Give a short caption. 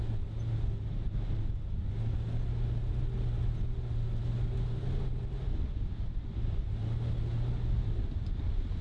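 Kaiser Jeep M715's original Tornado 230 straight-six engine pulling the truck at low speed.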